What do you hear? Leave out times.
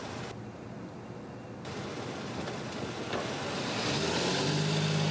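Car engine running steadily at low revs, with a few faint clicks along the way.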